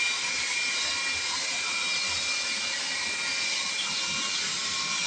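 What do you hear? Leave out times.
A large mass of Goliath chicks peeping all together, a dense and steady high-pitched chorus.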